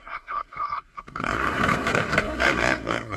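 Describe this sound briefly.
People shouting and yelling over a quad (ATV) engine.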